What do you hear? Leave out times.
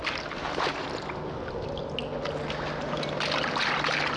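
Perforated metal sand scoop digging into wet beach sand and being shaken, wet sand and water pouring and rattling out through its holes with scattered clicks.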